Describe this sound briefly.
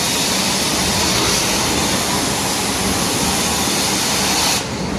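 Carpet-cleaning extraction wand spraying and sucking across the carpet, a steady hiss.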